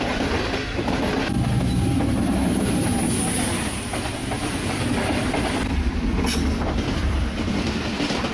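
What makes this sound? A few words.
train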